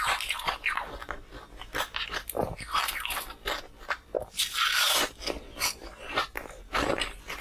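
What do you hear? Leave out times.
Ice cubes being bitten and chewed into a close microphone: a continuous, irregular run of sharp crunches and crackles.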